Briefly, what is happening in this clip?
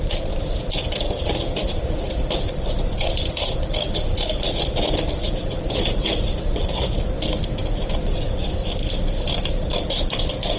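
Scissors cutting a circle out of black paper: a quick, irregular run of short snips and paper rustles, over a steady low background hum.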